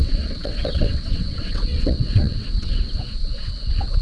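A steady high-pitched insect drone over irregular low rumbling and a few faint knocks.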